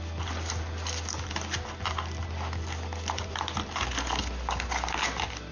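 Packaging being handled by hand: paper instruction booklets and plastic accessory bags in a cardboard phone box rustle and crinkle, with irregular light clicks. The sharpest crinkle comes about four and a half seconds in.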